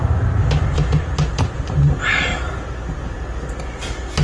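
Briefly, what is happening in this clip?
Small plastic toy parts of a 5 Surprise My Mini Baby playset clicking and tapping as fingers fit them together.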